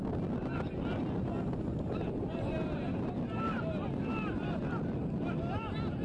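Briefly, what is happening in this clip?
Wind buffeting the microphone in a steady low rumble, with distant shouting voices from around a rugby pitch rising and falling over it.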